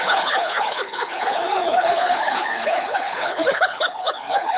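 A roomful of people laughing hard together, several voices overlapping.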